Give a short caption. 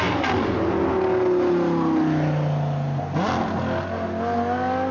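Performance car engines revving hard as the cars accelerate past one after another, the pitch climbing and dropping with each gear change, with abrupt breaks between passes.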